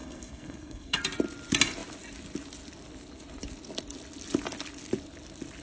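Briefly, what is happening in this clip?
Piloncillo syrup simmering in a stainless steel pot around egg-battered bread, a low steady bubbling. A metal spoon clinks against the pot about a dozen times as syrup is spooned over the pieces.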